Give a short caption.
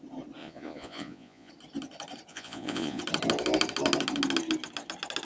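Metal palette knife scraping through and spreading thick acrylic paint on a smooth surface, a dense run of small clicking scrapes.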